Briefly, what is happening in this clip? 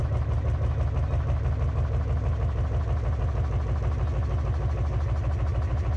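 Beko Aquatech front-loading washing machine spinning its drum at speed with the door open, tumbling a heavy hoodie: a loud, steady motor-and-drum rumble with a fast, even pulsing.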